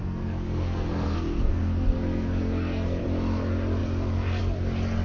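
Formula Offroad buggy's engine running hard at steady revs as it drives through a river, over the rushing noise of water spray thrown up by the wheels.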